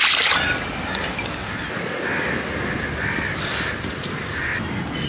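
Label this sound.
water pouring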